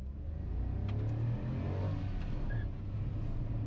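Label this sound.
car engine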